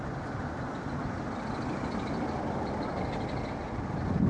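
Level crossing warning alarm sounding faintly with a pulsing high tone over steady road-traffic noise, with a gust of wind on the microphone near the end.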